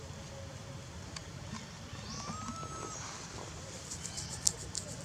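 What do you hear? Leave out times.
Wild birds calling: a couple of short whistled notes and quick rising high chirps.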